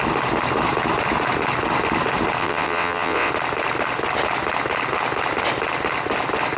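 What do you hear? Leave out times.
A long string of firecrackers going off.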